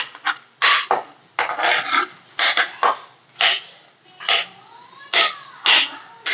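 Kitchen knife chopping green beans on a wooden cutting board: about a dozen sharp, irregular knocks as the blade cuts through and strikes the board.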